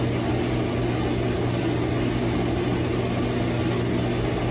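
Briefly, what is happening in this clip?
Steady low room hum with a faint hiss behind it, unchanging, with no knocks or clanks from the dumbbells.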